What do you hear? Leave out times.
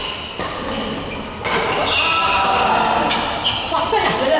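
Badminton doubles rallies in a large indoor hall: sharp racket strikes on the shuttlecock at irregular intervals, with people's voices throughout, echoing in the hall.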